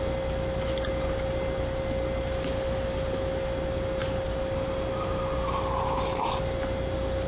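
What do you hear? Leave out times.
Light, scattered clicks of wooden chopsticks in a paper instant-noodle cup.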